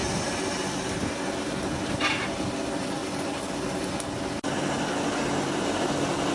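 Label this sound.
angle grinder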